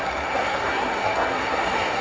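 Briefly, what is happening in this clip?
Diesel freight locomotives passing close by with their engines running loud and steady under power. The sound swells.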